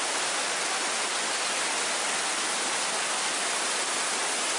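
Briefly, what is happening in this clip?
Fast mountain stream cascading white over boulders: a loud, steady rush of water.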